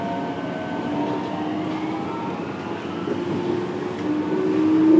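Running sound inside a Fukuoka City Subway 1000N series car: the electric train's motor whine, heard as several steady tones over wheel and rail noise, grows louder near the end.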